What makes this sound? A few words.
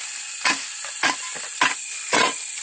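chopping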